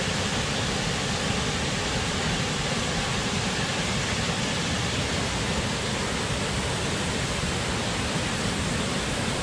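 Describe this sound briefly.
Steady rushing of water in a rocky creek with rapids, an even hiss that holds at one level throughout.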